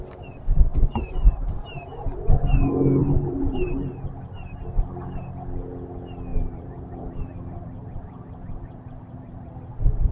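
A bird calling over and over, a string of short high chirps that slide downward, two or three a second, dying away before the end. A low rumble and faint hum run underneath.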